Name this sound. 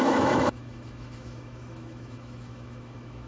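spray booth fan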